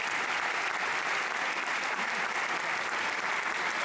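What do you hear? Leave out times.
Audience applauding, a steady dense clapping that keeps up throughout.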